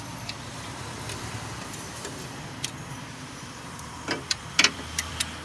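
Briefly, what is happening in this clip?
Metal hand tools clinking and tapping against the engine's front as a long wrench bar is worked on the timing belt area.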